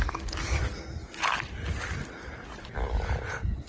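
Footsteps and rustling through dry grass and weeds, with dull thumps and a brief rasping noise about one and a half seconds in.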